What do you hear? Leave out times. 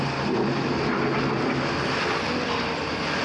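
Caterpillar 340F excavator at work: its Cat C9.3 ACERT diesel engine runs steadily under load with its hydraulics. The bucket breaks down brick and concrete walls, with a few sharp knocks.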